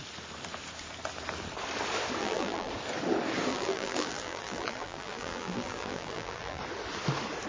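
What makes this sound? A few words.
water splashing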